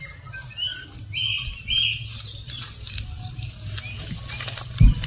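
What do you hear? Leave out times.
Birds chirping in short calls.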